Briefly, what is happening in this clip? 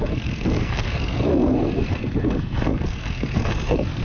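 Wind buffeting an action camera's microphone on a moving mountain bike, with the rumble and rattle of the bike rolling over a dirt singletrack trail.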